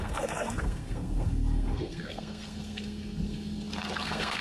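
Electric trolling motor humming steadily, with water lapping at the hull. Near the end, sharp splashing as a hooked smallmouth bass thrashes at the surface beside the boat.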